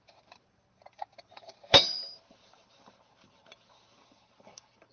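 Light metallic clicks and taps, then about two seconds in a single sharp metal clang that rings briefly: a Citroën DS's metal hubcap being knocked home onto the front wheel.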